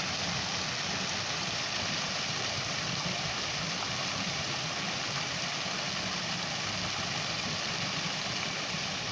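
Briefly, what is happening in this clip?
Water falling in thin streams over a mossy stone weir and splashing onto rocks below: a steady rushing hiss.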